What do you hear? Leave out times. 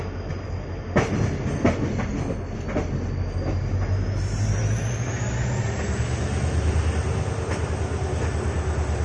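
Express passenger train running on a curve, heard from an open coach doorway: steady wheel-and-rail rumble with scattered clicks.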